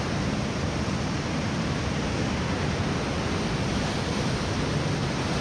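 Storm waves on the North Sea breaking against and over a stone pier wall, a steady dense rush of surf noise mixed with strong wind.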